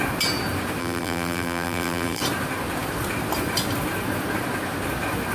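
Stainless-steel colander and cooking pot clinking three times, sharp light knocks a couple of seconds apart, as washed drumstick leaves are handled out of the colander, over a steady faint hiss.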